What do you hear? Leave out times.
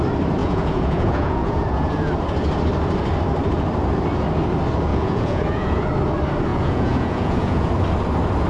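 Big Thunder Mountain Railroad mine-train roller coaster running along its track: a loud, steady rumble and clatter of the cars' wheels on the rails.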